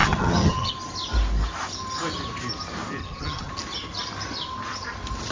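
Birds chirping: short, repeated, falling chirps, with a faint steady high tone underneath. Two brief low thumps come about a half and one and a half seconds in.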